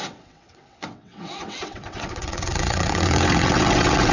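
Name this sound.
tractor engine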